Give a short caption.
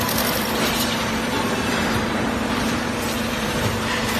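Automatic aluminium-pot trimming and crimping machine running with a pot clamped and spinning on its spindle as the rim is trimmed: a steady mechanical hum with a constant low tone under a continuous noisy hiss.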